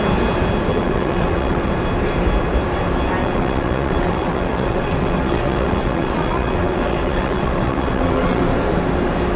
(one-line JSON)
{"title": "Flushing Meadows Corona Park, Queens, NY, USA - Panorama Of The City Of New York 2", "date": "2017-03-04 14:50:00", "description": "Standing under the flight path of a model plane landing and taking off from a model LaGuardia Airport in the Panorama of The City of New York Exhibit in The Queens Museum", "latitude": "40.75", "longitude": "-73.85", "altitude": "7", "timezone": "America/New_York"}